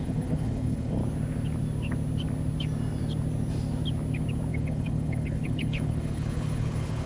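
Steady low hum made of several steady tones, with a dozen or so short, high bird chirps scattered through the middle.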